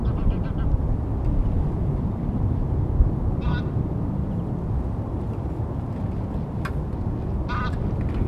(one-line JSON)
{"title": "Västra Vindbrovägen, Uppsala, Sweden - Birdwatching tower in February", "date": "2019-02-24 11:55:00", "description": "A warm, sunny day in late February. Birdwatch tower. Water bird crying.\nRecorded with Zoom H2n, 2CH, deadcat, handheld.", "latitude": "59.83", "longitude": "17.67", "altitude": "4", "timezone": "GMT+1"}